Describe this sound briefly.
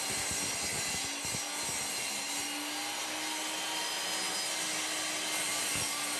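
Table saw ripping the tongue off a red oak flooring board, the blade cutting with a steady noise and the motor's hum sagging and recovering under the load.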